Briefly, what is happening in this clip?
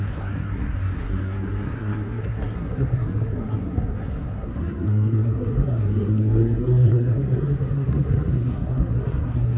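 Road traffic: a motor vehicle's engine running close by over a steady low rumble.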